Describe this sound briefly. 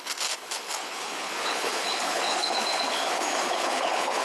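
Steady rain falling on a street and lawn, an even hiss of water.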